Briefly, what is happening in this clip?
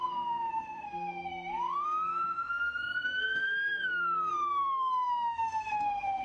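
Emergency vehicle siren in a slow wail. It is loud.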